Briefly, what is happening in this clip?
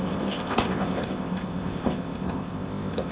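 Steady low hum with three light metallic clicks as channel-lock pliers are fitted onto the steel dog of a dog-proof trap.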